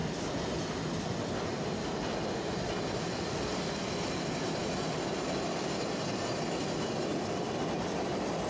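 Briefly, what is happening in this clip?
Freight train wagons rolling past close by.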